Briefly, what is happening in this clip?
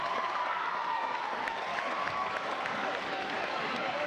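Audience applauding, with some cheering voices in the crowd.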